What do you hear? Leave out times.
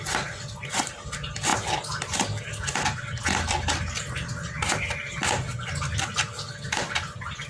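Kitchen knife slicing garlic cloves on a plastic cutting board.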